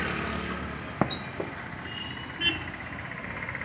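Steady background noise, with one sharp crack about a second in and a softer click shortly after.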